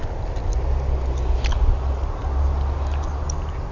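A steady low rumble with a few faint, scattered clicks.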